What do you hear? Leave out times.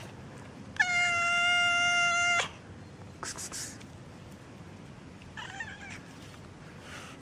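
Cats meowing.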